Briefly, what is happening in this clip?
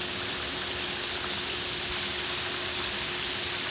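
Battered pork ribs deep-frying in a stainless-steel fryer, the oil sizzling and bubbling steadily.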